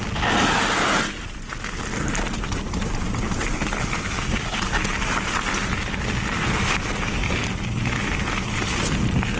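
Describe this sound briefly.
Mountain bike riding fast over gravel trail: a steady loud rumble of tyres rolling on gravel and wind on the camera microphone, with frequent knocks and rattles as the bike goes over bumps.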